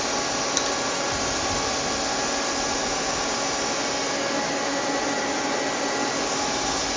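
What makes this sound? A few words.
CNC lathe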